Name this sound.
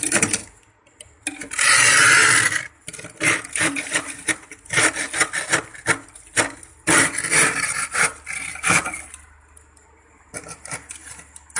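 ice scraper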